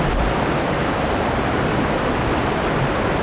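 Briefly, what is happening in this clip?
Swift river water rushing over rocks, a steady, even rush.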